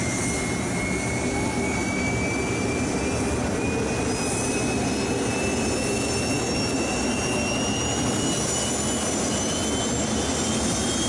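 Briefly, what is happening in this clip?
Kawasaki T-4 jet trainers' turbofan engines spooling up on the ground.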